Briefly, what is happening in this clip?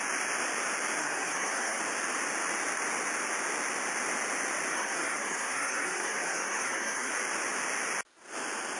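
Whitewater rapid pouring steeply between boulders.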